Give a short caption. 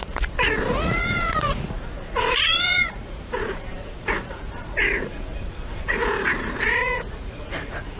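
Cats meowing: a young black-and-white cat gives two long, loud meows.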